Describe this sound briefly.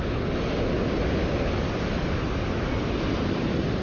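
Ocean surf breaking and washing up a sandy beach, a steady wash of foam that swells and eases as waves come in, with wind rumbling on the microphone.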